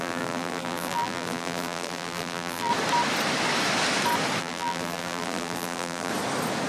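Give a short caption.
Mobile phone keypad beeping as a number is tapped in: six short, identical beeps at uneven intervals, two of them close together. Behind them is steady sea surf and wind noise.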